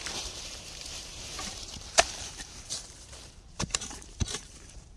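A digging spade striking and chopping into soil a few times, about five short sharp knocks in the second half, over a faint high hiss that fades out.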